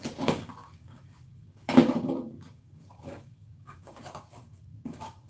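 Packing material and a small cardboard box being handled and dug through by hand: a series of short rustling, crunching bursts, the loudest a sharp one about two seconds in.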